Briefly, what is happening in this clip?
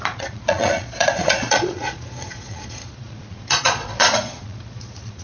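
Dishes being handled: a stainless steel bowl, plastic containers and cutlery clinking and knocking together as they are taken out of a plastic washing basin.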